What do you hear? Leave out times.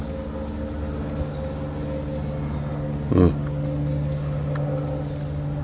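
Steady high-pitched insect chorus in summer woodland.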